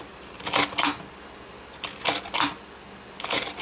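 Sharp plastic clicks from a pull-apart Olaf snowman toy as its head is pushed down to switch its facial expression. The clicks come in three groups of two or three, about a second apart.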